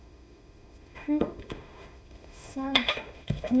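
Clinks and knocks of a metal Bundt pan and kitchen utensils being handled, starting about a second in, with one solid knock about three and a half seconds in. A woman's voice breaks in briefly a few times.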